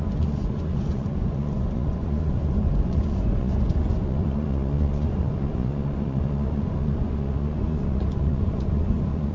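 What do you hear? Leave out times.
Car engine and road rumble heard from inside the cabin. It is quiet at a standstill.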